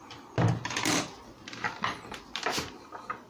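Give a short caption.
Irregular clicks and knocks of old portable radios being handled and set down on a wooden table.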